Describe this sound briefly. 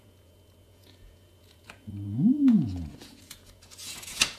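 Cardboard packaging being handled.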